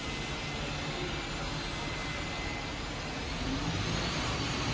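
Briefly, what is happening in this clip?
City street traffic.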